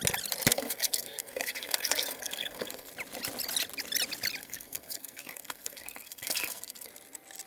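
Cockpit handling noises in a small plane's cabin with the engine off: scattered clicks, knocks and rustling as headsets are taken off and the cabin door is opened. A faint steady tone, slowly falling in pitch, starts near the end.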